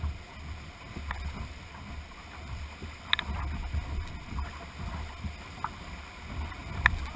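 Class II-III whitewater rapids rushing steadily beside a canoe hull, with a low rumble and a few sharp knocks. The knocks come about three and a half seconds in and twice near the end.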